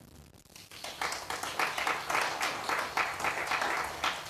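Small audience clapping. It starts about a second in, with separate claps distinct in a quick, uneven patter.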